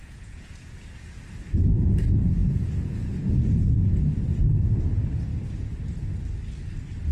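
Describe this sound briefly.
Heavy rain falling steadily on a tiled patio and pool, with thunder.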